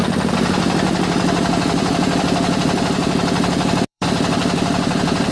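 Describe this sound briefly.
Sawmill engine running steadily, driving the band saw while a mahogany log is fed to the blade.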